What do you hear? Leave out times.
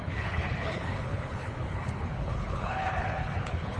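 Background voices and chatter from other people in a large indoor sports hall, over a steady low rumble of room noise.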